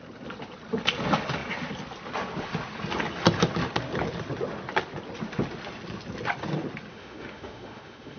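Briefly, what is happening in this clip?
Water splashing and sloshing as a swimmer hauls himself out of the water onto a Feelfree sit-on-top plastic kayak, with irregular knocks and bumps against the hull.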